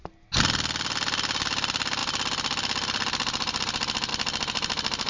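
Pneumatic impact wrench hammering rapidly and steadily on a tight cylinder-head bolt, starting suddenly about half a second in and running for about five seconds before it stops. The head bolts are hard to break loose with the air gun.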